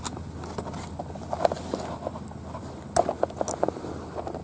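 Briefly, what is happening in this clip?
Irregular rustling and crinkling handling noise close to the microphone, with scattered clicks and ticks.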